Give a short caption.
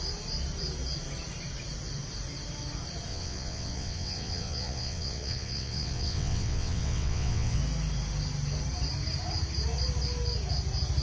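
Insects trilling in a fast, even pulse train, high-pitched and steady, with a few short breaks.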